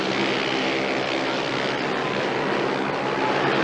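Speedway motorcycles' 500 cc single-cylinder engines racing flat out round the track, a steady engine note with no break.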